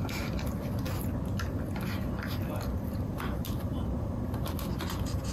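Boston terrier puppy eating from its bowl: faint, scattered clicks and crunches of chewing and of nosing the bowl for the last bits of food, with one sharper click about three seconds in.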